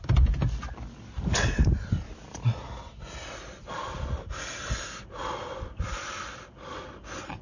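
A person breathing hard in and out through the mouth, a breath about every second, his mouth burning from a hot pepper he has just eaten. A loud thump comes about half a second in.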